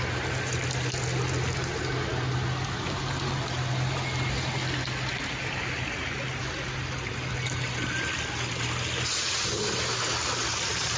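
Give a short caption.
Water rushing and churning along the concrete channel of a river raft ride, over a steady low hum.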